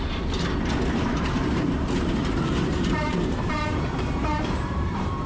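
A train passing at very close range along rails laid through a narrow street, a loud steady rumble with wheels rattling over the track.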